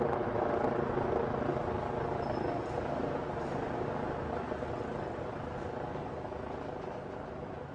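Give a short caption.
A train passing.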